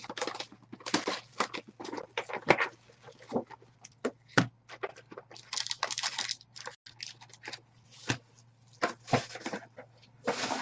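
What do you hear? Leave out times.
Crinkling and tearing of plastic shrink-wrap and foil wrappers on sealed trading-card boxes and packs, in irregular crackly bursts with brief pauses, along with cardboard card boxes being handled.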